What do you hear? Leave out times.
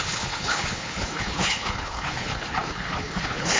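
PKP 4015 Karel steam tank engine and its coaches running past, the wheels clicking over the rail joints as the carriages go by and the sound fading.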